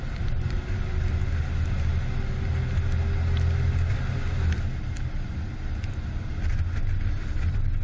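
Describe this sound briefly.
A fire truck's diesel engine runs under way.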